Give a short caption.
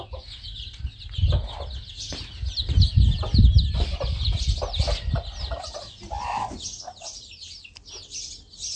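Domestic chicks peeping continuously, a dense stream of short, high cheeps, with an occasional lower cluck from the mother hen.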